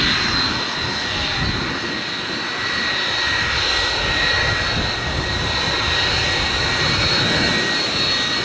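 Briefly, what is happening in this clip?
Rolls-Royce RB211 turbofans of an Icelandair Boeing 757-200 at taxi power: a steady jet whine with two high held tones over a constant rushing noise.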